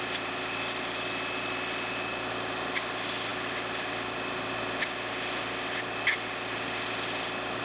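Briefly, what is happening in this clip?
Media blast cabinet in use: a steady hiss of air and abrasive from the blast gun stripping small pressed-steel toy truck parts, with scattered sharp ticks.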